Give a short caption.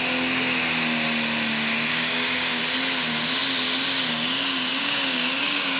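Super Stock pulling tractor's turbocharged diesel engine at full throttle hauling the sled.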